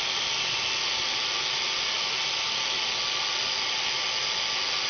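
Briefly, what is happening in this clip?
Angle grinder grinding the steel cutting edge of a lawn mower blade, a steady whine with a hissing grind held without a break, reprofiling the front edge to take out a nick.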